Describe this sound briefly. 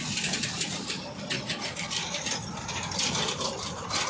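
Diesel engines of a JCB 3DX backhoe loader and a tractor hauling a trolley running on the road, a steady low rumble with scattered rattling clicks as the tractor passes close by.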